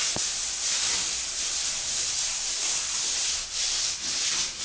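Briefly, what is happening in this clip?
A mason's hand float (runda) rubbing back and forth over fresh cement-sand plaster on a wall: a continuous scraping hiss that swells and eases with the strokes, floating the plaster surface level.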